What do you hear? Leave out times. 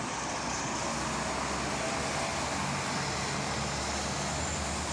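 City street traffic: buses and cars driving past, with bus engines coming and going through the steady traffic noise.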